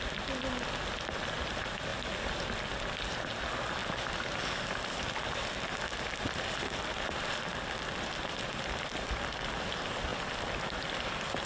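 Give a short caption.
Stuffed pig intestines frying in a pan of hot oil: a steady sizzle with frequent small pops and crackles.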